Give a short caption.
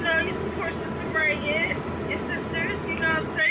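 Short bursts of voices coming through a phone's speaker on a video call, over a steady hum and hiss.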